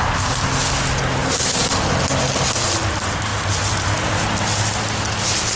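Footsteps crunching through dry leaf litter and brush, with a few sharp twig snaps about one and a half to two and a half seconds in.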